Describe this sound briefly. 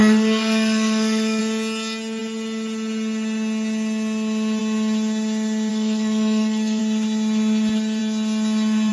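Makera Carvera Air desktop CNC's spindle turning a single-flute carbide end mill at 12,000 RPM as it cuts a contour through brass plate. The result is a steady, even hum with higher overtones.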